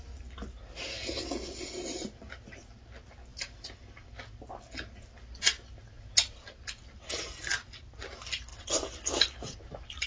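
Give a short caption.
Close-miked eating sounds from two people eating rice and chicken by hand.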